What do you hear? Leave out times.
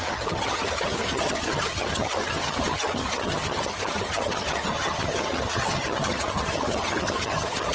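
A dog paddling its front paws fast in a plastic tub of water, a rapid, steady run of splashes.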